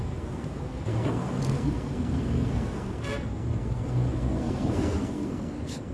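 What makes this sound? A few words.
wind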